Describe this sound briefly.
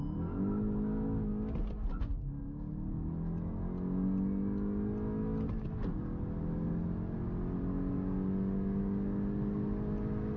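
VW Golf 8 GTI's 245 hp 2.0-litre turbocharged four-cylinder engine under full-throttle acceleration, heard from inside the cabin. The engine note rises through each gear.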